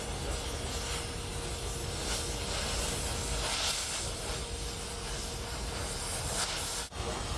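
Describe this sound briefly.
Oxy-fuel cutting torch running with a steady hiss as it cuts through structural steel.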